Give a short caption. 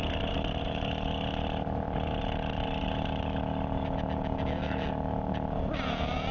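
V-twin cruiser motorcycle engine running steadily at road speed, heard from the rider's seat.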